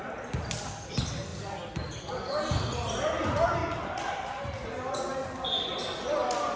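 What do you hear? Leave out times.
Indistinct chatter of players in a large gym hall, with occasional thuds of a ball bouncing on the hardwood floor.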